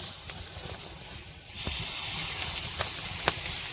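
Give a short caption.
Chicken breast sizzling on a charcoal grill, a hiss that swells and eases, over a low wind rumble on the microphone.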